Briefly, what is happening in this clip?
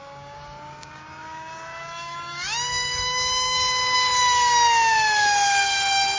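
Multiplex FunJet RC pusher jet's Plettenberg Moskito brushless electric motor and small APC propeller whining at high power, high-pitched with many overtones.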